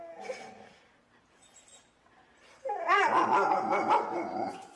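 Dog vocalizing: a short pitched call right at the start, then from about three seconds in a loud string of yips and barks, wavering in pitch, lasting almost two seconds.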